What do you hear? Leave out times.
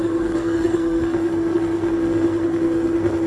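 6012 CNC router's stepper motors whining at one steady pitch as the head is jogged from a handheld pendant, starting and stopping abruptly.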